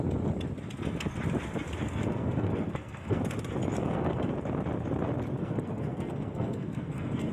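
Fishing boat's engine running, a steady low rumble.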